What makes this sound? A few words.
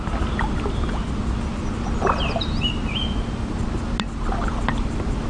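wading water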